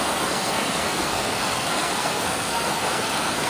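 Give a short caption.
Whitewater of the Urach waterfall's stream rushing over rocks in a steady, unbroken roar of running water.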